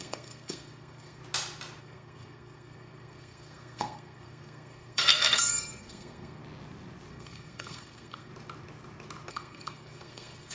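Scattered clinks and knocks of hard objects. The loudest is a ringing clatter about five and a half seconds in, like metal or crockery knocking together.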